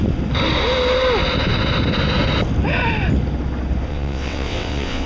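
Wind rumbling on the microphone and water rushing and splashing along the hull of a sailboat under way through choppy surf, with a loud hiss of rushing water from about half a second in that stops at around two and a half seconds.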